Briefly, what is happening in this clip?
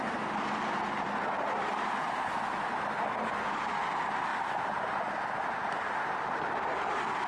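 Steady rush of road traffic.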